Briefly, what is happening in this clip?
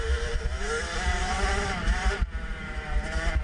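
A 65cc two-stroke dirt bike engine being ridden hard, its pitch rising and falling over and over as the throttle is opened and shut and gears change. Heard close from a helmet camera, with a steady low rumble of wind on the microphone.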